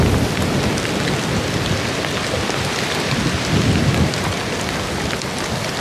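Storm wind rushing and buffeting the microphone, a low rumble that swells and eases, with scattered light ticks over it.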